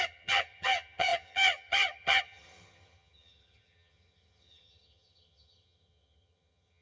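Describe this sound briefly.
Turkey yelping.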